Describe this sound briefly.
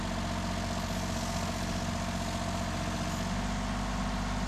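Kubota mini excavator's diesel engine running steadily at working revs while it moves and handles pine logs, with occasional sharp knocks.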